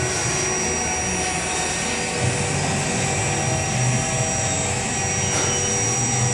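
Dual heavy-duty linear actuators running, their electric motors giving a steady whine as they tilt up the full front end of a 1954 Ford F100.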